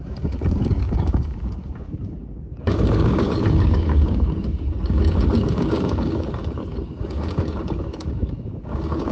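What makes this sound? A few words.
anchor windlass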